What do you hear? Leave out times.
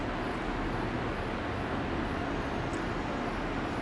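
A steady, even rushing background noise that runs without a break, with no speech over it.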